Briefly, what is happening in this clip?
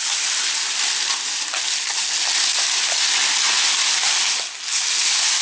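A woven polypropylene builder's bag dragged along tarmac behind a walking horse.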